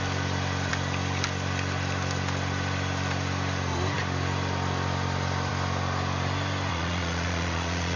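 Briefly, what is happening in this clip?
Small engine running steadily to drive a hydraulic firewood splitter as it forces a log round through a multi-blade wedge grid.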